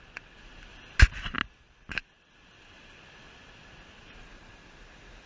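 A sharp knock a little over half a second in and a smaller click about one and a half seconds in, over a faint steady hiss.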